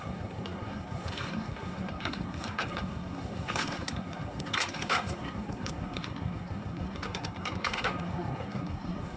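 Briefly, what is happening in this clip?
Ursus C-328 tractor's two-cylinder diesel engine running steadily while it works a homemade hydraulic timber crane, with wooden knocks and clunks as the grapple sets logs onto the trailer load.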